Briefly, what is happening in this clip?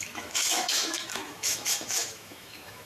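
Wet eating sounds: chewing and lip smacks as beef and rice are eaten by hand, a scattered run of short sharp clicks.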